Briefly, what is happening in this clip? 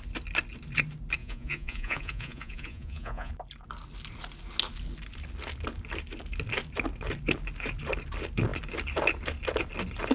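Close-miked chewing of a bite of burger dipped in cheese sauce: dense, wet, crunchy mouth sounds with many small smacks.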